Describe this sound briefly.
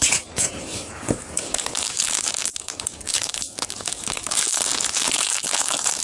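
A trading-card pack wrapper being torn open and crinkled by hand.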